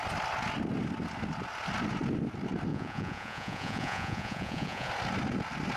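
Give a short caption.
Wind gusting across the microphone in uneven low rumbles, over the steady drone of a distant engine.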